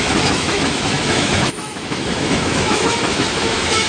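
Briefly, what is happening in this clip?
Coal train's hopper cars rolling past at track side: a steady rumble with wheels clacking over the rail joints.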